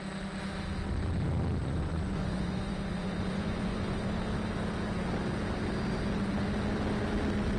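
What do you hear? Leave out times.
DJI drone's electric motors and propellers buzzing, heard close from the aircraft's own camera.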